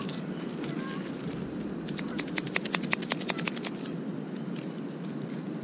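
Steady low rushing of a FIREMAPLE Polaris gas canister stove burning at a simmer, with a quick run of crinkling clicks about two seconds in as a foil ramen seasoning packet is torn open.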